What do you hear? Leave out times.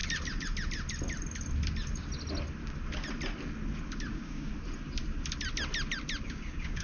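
Small songbirds calling: several runs of quick, high chirps, with a couple of short buzzy high notes, over a steady low rumble.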